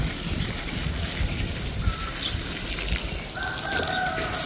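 A chicken calling once, a held call lasting about a second that starts about three and a half seconds in, over a steady background hiss.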